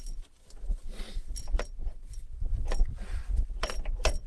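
Metal tools and fittings clinking in sharp, irregular clicks as hands work at a tractor's diesel fuel injection pump, over a low, gusty rumble of wind on the microphone.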